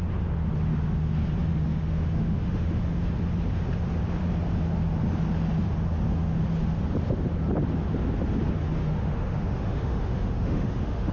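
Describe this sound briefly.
Wind buffeting the microphone of a car being driven, over steady road noise.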